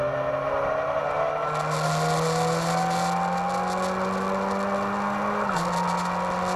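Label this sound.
race car engine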